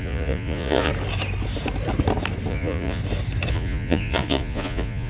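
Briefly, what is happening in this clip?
Handling noise from a smartphone being moved about: scattered sharp clicks and scrapes over a low steady hum.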